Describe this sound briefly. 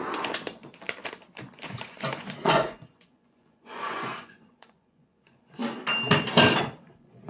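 A child's spoon clinking and scraping against a plastic divided plate in several irregular bursts of sharp clicks.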